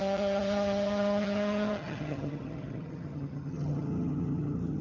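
Car engine at full throttle down a drag strip, a steady high note sliding slightly lower, which stops abruptly about one and a half seconds in. About three and a half seconds in, an engine revs up and holds a steady lower note until the sound cuts off near the end.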